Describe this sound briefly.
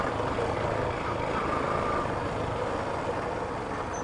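Yamaha FZ motorcycle engine running steadily while being ridden, mixed with road and wind noise.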